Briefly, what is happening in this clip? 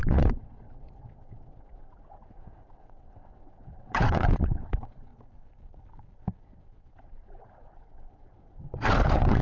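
Choppy sea waves washing over and slapping against a microphone at the water's surface: a steady low wash broken by about five loud splashes.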